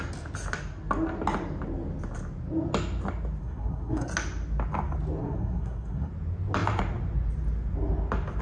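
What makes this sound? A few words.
wooden balls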